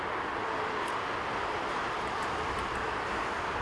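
Steady jet engine noise from a distant Japan Airlines Boeing 787-8 with GEnx engines rolling out on the runway after landing.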